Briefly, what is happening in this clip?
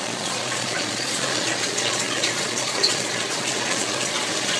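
Steady trickle and splash of water circulating in a 150-gallon aquarium, with a few faint clicks.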